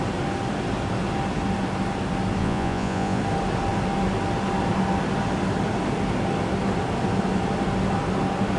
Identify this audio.
Soundscapes > Urban
Recording the moment of waiting the train when you had bought the train ticket we record the zone of the train tracks